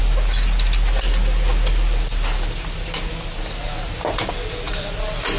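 Light metal clicks and clinks now and then, as tools and brake parts are handled during brake pad work, over a low steady hum that drops away about two and a half seconds in.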